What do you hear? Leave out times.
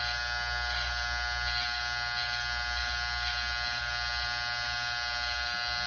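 Electric hair clipper running with a steady hum as it is worked through a man's hair at the sideburn and temple.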